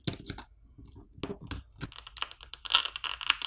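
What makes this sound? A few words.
adhesive tape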